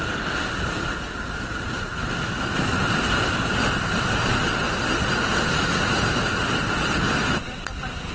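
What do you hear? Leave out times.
Steady rush of wind and road noise from a road bike in motion, picked up by an action camera mounted on the bike.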